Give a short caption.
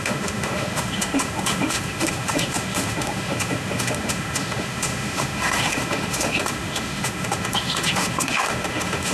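Month-old chicks in a wire cage pecking at a plastic-bottle feeder, giving irregular light taps and clicks.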